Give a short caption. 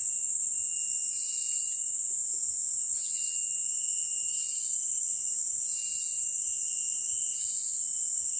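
Steady high-pitched chorus of forest insects.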